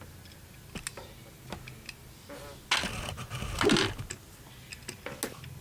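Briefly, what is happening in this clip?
Small irregular clicks and taps of fingers handling a 1/64-scale metal model car.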